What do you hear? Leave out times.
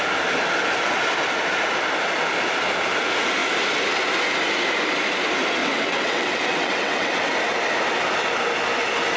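Container freight train passing close by at speed: a steady loud rumble and rattle of wagon wheels on the rails, with faint steady whining tones mixed in.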